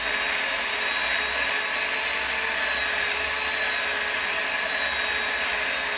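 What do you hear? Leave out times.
A power saw's motor runs at a steady high pitch.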